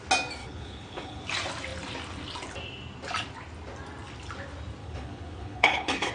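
Water poured from a steel cup into a kadai of rice, splashing and running into the pan. A few short knocks are heard, the loudest about five and a half seconds in.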